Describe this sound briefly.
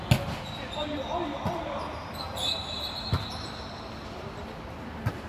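Volleyball being hit during a rally.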